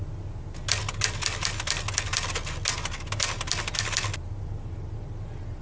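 Typing: a quick, uneven run of about fifteen sharp key clicks lasting a few seconds, then it stops.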